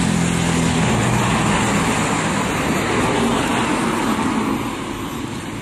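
Road traffic: a motor vehicle passing close by, its engine hum strongest in the first second or so, then the traffic noise fading away.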